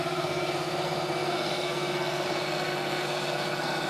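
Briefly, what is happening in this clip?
Large John Deere diesel tractor engine running steadily under load while it drives a Reck silage spreader into a silage pile, a constant even drone that barely changes.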